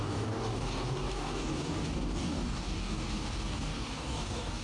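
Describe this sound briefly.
Simulated thunderstorm: a long roll of thunder rumbles and swells several times over steady rain hiss.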